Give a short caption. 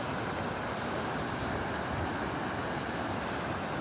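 Mountain river rushing over a shallow rocky bed, a steady even rush of water.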